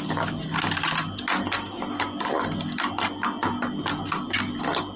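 Metal spoon stirring a thick spice paste in a stainless steel bowl, clicking and scraping against the metal about three times a second.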